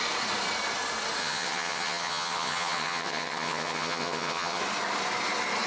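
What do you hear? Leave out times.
Model railway train running on the track: a steady electric motor whirr that drifts a little in pitch.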